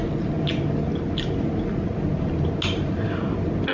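Close-miked eating: chewing a mouthful of biryani rice, with a few short, sharp clicks of a metal fork on the foil tray as a forkful is scooped, the loudest near the end.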